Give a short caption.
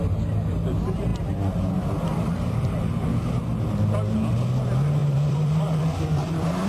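Several banger racing cars' engines running and revving on the track.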